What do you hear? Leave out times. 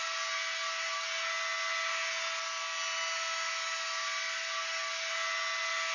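Wood-Mizer band sawmill's blade cutting steadily through a squared log, a loud, even whine with a constant tone.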